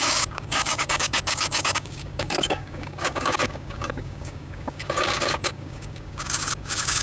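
Rubbing and scraping handling noises in irregular bursts, several short clusters of quick scratchy strokes and a few longer rough hissing stretches.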